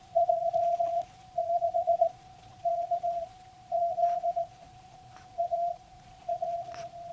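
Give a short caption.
Morse code (CW) signal received on a QCX Mini transceiver: a single mid-pitched beep keyed in groups of dots and dashes, a chaser sending his call sign AJ6KZ and summit reference W6/SC-005. A fainter steady tone sits just above it.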